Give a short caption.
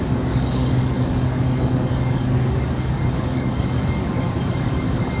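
LNER Azuma (Hitachi intercity train) running at the platform: a steady hum with a low drone and a faint, thin high whine.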